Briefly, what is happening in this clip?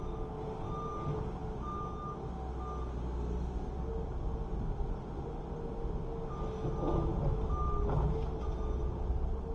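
New Holland L230 skid steer's diesel engine running under load while working stone.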